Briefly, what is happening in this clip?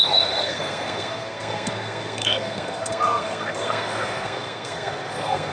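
Wrestling-arena ambience: a steady babble of distant voices and shouts, with scattered short, high squeaks of wrestling shoes on the mat.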